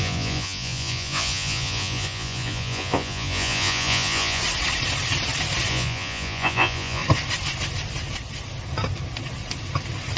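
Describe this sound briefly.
Chives and egg being stir-fried in a wok: hot oil sizzling, with the scrape and clack of a spatula and the tossing wok.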